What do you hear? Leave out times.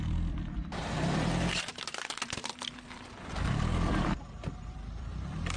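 A car tyre rolling slowly over brittle plastic objects, among them a plastic face mask, and crushing them, over the low rumble of the car. There are three bursts of cracking and snapping as they break.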